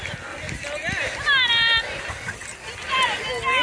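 Distant voices of children and adults calling and shouting, faint, with a louder high-pitched call about one and a half seconds in and more calls near the end.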